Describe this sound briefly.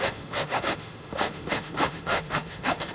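Micron 08 fineliner pen hatching shading lines on textured drawing paper.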